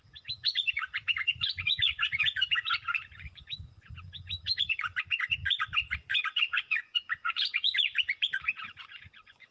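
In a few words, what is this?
bulbul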